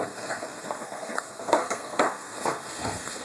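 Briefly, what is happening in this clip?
Two dogs play-wrestling on a rug.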